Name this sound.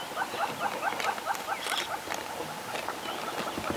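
animal call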